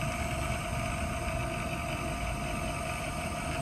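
Corsair HX1000 power supply's 135 mm, 12 V two-pin DC fan running, a faint steady whir with one held tone. The owner puts the fan's noise down to its bearings causing vibration.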